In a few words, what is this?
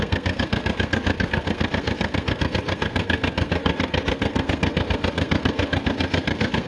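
tractor engine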